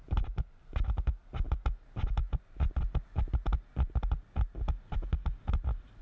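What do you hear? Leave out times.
A horse cantering on sand, heard close up from the saddle.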